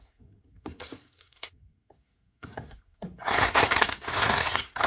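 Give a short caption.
Dry snack food and plastic snack packets being crushed under a shoe heel.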